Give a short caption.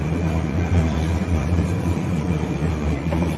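Damp sand-and-cement balls crushed and crumbled by hand.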